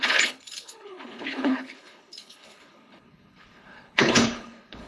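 Keys jangling and an apartment's steel front door being worked, with a loud clunk about four seconds in as it shuts, followed by steady outdoor background noise.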